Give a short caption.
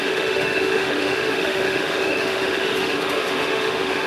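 A steady motor hum with one constant mid-pitched tone, unchanging throughout, with a couple of faint clicks.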